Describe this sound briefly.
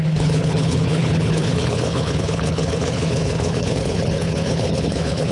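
Built naturally aspirated Nissan 350Z 3.5-litre V6 with big cams, run under load on a hub dynamometer: the revs jump up, hold briefly.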